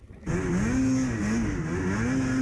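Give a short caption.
Snowmobile engines revving up and down over and over while the sleds plough through deep powder, in several clips joined together.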